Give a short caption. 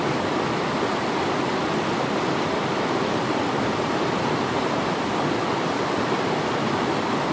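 Waterfall rushing, a steady even roar of falling water that does not change.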